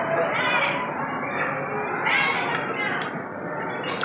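A cat meowing twice, two drawn-out calls that rise and fall in pitch, about half a second in and again about two seconds in, over a steady background din.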